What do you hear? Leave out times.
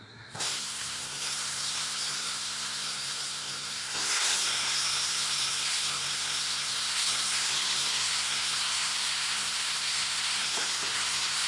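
Peppered chicken breasts frying in foaming fat in a nonstick pan: a quieter sizzle of the fat alone.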